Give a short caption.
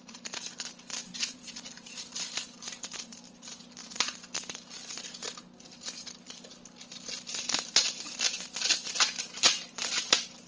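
Crinkling and crackling of a cellophane gift bag being handled while its sticker seal is picked at.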